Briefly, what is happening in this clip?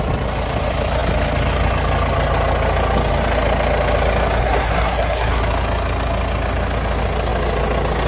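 2013 John Deere 5100R tractor's diesel engine idling steadily.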